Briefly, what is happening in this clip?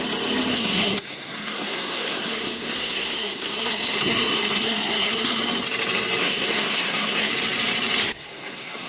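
Near quiet with a few faint knocks while the lathe is stopped.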